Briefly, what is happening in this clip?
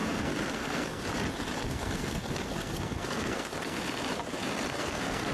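Wind buffeting a body-worn camera's microphone, mixed with the crunch and scuff of snowshoes stepping down a snowy slope.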